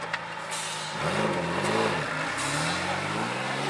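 Off-road jeep engine revving under load on a dirt climb: two quick rises and falls of the revs about a second in, then the revs climb again and hold toward the end.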